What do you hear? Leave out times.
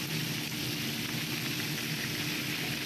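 Whole round scad (galunggong) deep-sizzling in hot oil in a frying pan: a steady, dense crackling hiss over a faint low hum.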